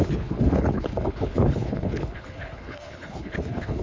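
A flock of waterfowl calling, short pitched calls from several birds, over a low rumble of wind on the microphone.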